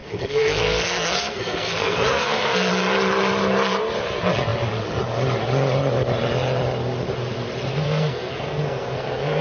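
Engine of an off-road rally truck running hard as it drives across beach sand, its note shifting up and down several times with the throttle.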